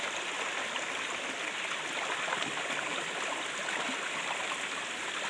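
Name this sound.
frying oil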